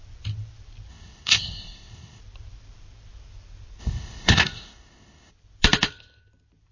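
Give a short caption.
AR-style rifle shots.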